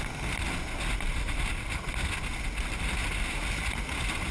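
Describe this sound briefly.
Wind buffeting the microphone and water rushing and splashing along the hull of a sailing yacht heeled under sail in choppy sea.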